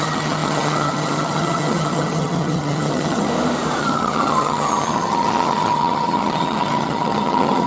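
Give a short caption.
Chiltern Railways diesel multiple unit running along the platform, its engine drone and wheel noise steady and loud.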